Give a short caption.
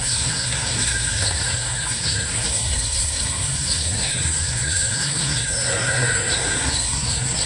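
Outdoor pond-side ambience: a low rumble of wind on the microphone under a steady high-pitched tone.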